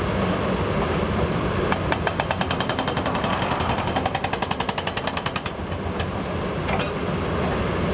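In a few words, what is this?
hydraulic hammer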